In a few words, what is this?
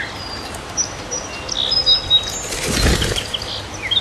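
bird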